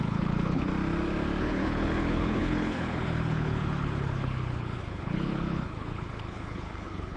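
KTM Duke 200's single-cylinder engine running as the bike rolls along, its note falling gradually as it slows. A brief rise in revs comes a little after five seconds, then it settles to a lower, steady note.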